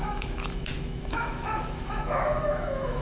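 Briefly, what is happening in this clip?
Dry-erase marker squeaking in short, quickly changing squeaks and tapping against a whiteboard while chromosome outlines are drawn and shaded, with a few sharp clicks. A steady low electrical hum sits underneath.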